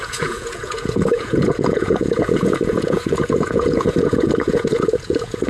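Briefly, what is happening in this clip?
Muffled rushing and gurgling of water heard through an underwater camera, swelling and fading in irregular surges.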